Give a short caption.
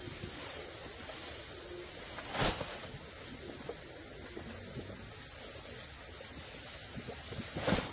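Steady high-pitched insect chorus.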